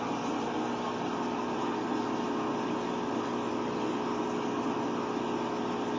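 Aquarium air pump and filter running steadily, with air bubbles rising through the tank water.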